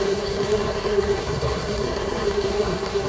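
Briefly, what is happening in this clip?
Xiaomi Mi Drone 4K quadcopter hovering, its propellers giving a steady buzzing hum with one strong tone and fainter overtones above it.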